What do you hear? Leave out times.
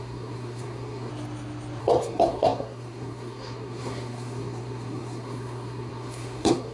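10-inch scooter tire and wheel being wiggled and handled to seat the inner tube.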